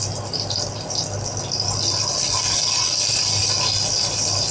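Whole mustard seeds sizzling in hot oil in a frying pan, with a few crackles in the first second and the sizzle growing louder from about two seconds in.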